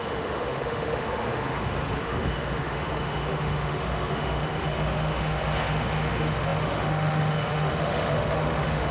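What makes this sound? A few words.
ambience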